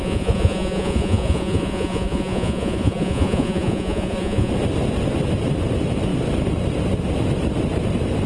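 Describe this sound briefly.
Steady low rush of wind on the microphone mixed with the engine and road noise of a Honda ST1300 motorcycle cruising at an even speed. The noise stays level with no gear changes or revving.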